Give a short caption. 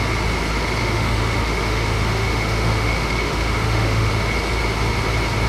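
Trane air-conditioner condensing unit running.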